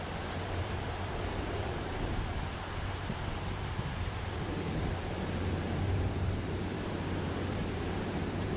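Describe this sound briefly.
Steady rushing of water at a dam spillway, with wind rumbling on the microphone.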